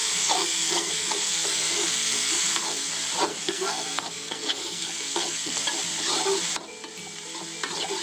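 Ground chilli-shallot spice paste and small dried shrimp sizzling in hot oil in a wide metal wok, a metal spatula scraping and stirring across the pan in repeated strokes. The shrimp are being fried until cooked. The sizzle drops noticeably about six and a half seconds in.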